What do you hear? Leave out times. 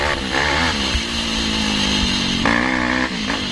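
Racing ATV engine revving hard and dropping off again and again as it is shifted and throttled through the track, with clatter from the machine over rough ground.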